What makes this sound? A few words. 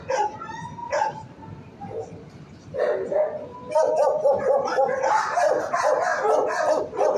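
dogs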